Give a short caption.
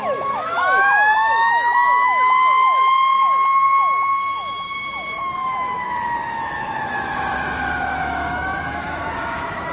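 Several emergency-vehicle sirens from passing fire trucks and a police car, overlapping as they wail and yelp with their pitch sliding up and down.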